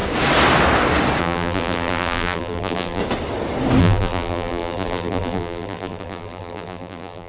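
Train sound from a channel intro: a passing train runs steadily, swells about half a second in, gives one deep thump about four seconds in, then fades out gradually.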